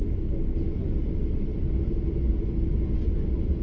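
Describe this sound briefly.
Boeing 737-800 cabin noise while taxiing: a steady low rumble with a constant hum from the CFM56-7B engines at low thrust, heard from inside the cabin.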